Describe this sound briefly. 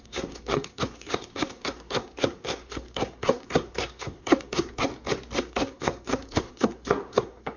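Chef's knife slicing a green onion on a cutting board.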